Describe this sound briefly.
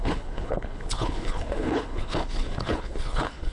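Close-miked chewing of shaved ice mixed with matcha and milk powder.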